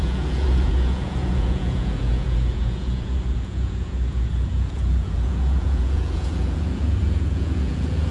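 A motor vehicle engine running steadily, a low rumble with no revving.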